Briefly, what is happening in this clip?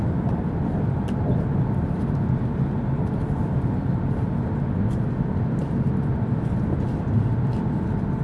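Steady running noise inside the passenger cabin of an E5 series Shinkansen: a low rumble from the wheels and running gear with a faint steady hum above it, broken by a few brief clicks.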